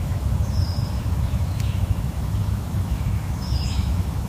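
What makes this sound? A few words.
songbird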